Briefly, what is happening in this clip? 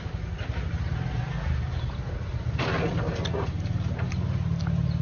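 An engine or motor running steadily, a low pulsing hum.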